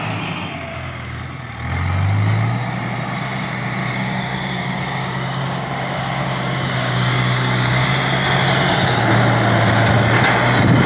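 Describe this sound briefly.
Backhoe loader's diesel engine running under load.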